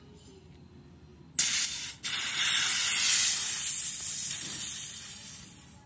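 Holi colour-cloud aerosol can spraying a cloud of yellow colour powder: a loud hiss starts about one and a half seconds in, breaks off for a moment, then resumes and dies away gradually.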